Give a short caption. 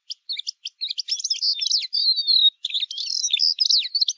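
Calandra lark singing: a long, high-pitched run of fast, varied chirps, trills and buzzy notes, broken by a few short pauses.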